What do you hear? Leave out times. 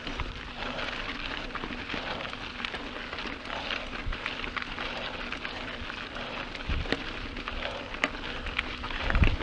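Mountain bike tyres rolling over dirt and gravel singletrack.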